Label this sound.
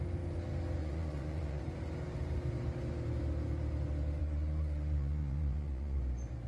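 truck engine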